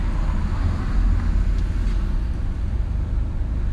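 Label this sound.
background noise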